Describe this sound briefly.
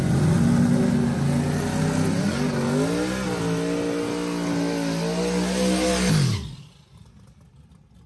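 Drag race cars launching and accelerating hard down the strip, engines climbing in pitch and dropping back at gear changes. There are two separate runs.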